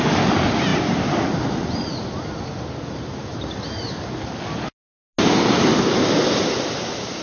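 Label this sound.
ocean waves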